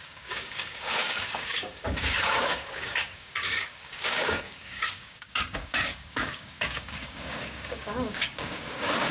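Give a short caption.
Wet concrete mix with gravel being scraped and pushed over the ground with a hoe, in irregular gritty strokes.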